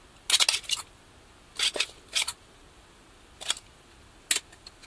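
Metal utensils clinking and scraping against a tray while salad is served onto it: a quick run of sharp clicks about half a second in, then single taps about once a second.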